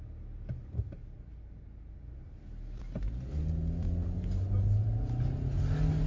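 Car engine heard from inside the cabin, pulling away and accelerating: its pitch rises steadily from about three seconds in, after a few light clicks near the start.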